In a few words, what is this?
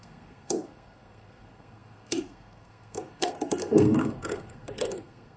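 magnet balls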